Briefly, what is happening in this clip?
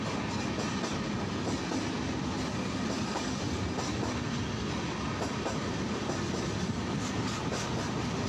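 Howrah–New Delhi Rajdhani Express coaches passing close by at full speed.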